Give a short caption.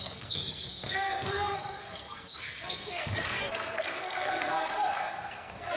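A basketball bouncing repeatedly on a hardwood gym floor during play, with players' voices calling out on the court.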